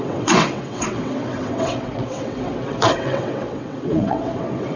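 Bowling-alley sounds: sharp hard knocks of bowling balls, a loud one about half a second in and a smaller one around three seconds, over the steady low background hum of the alley.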